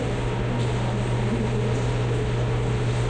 Museum Ambience
Recorded to iPhone using Sennheiser Ambeo Smart Headset (binaural mic).
Recorded at the Museum of Modern Art (MOMA) in NYC on April 21, 2021. Quiet ambience of interior art gallery on a day with light attendance. Some small background chatter throughout.
atmosphere, general-noise, background-sound, soundscape, museum, interior, ambiance, field-recording, ambience, background, ambient